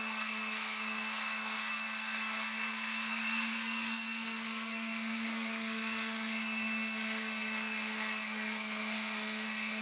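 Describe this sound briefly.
Electric palm sander running steadily with coarse sandpaper against the face of a cast iron brake rotor, a constant motor hum under a grinding hiss: the rotor's rusty, grooved braking surface being dressed smooth by hand.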